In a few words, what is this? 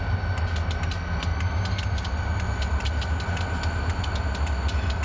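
freight train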